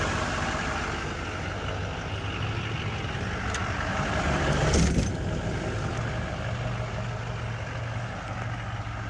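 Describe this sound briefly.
A Chevrolet C4500's 6.6-litre turbo-diesel V8 idling with a steady low hum.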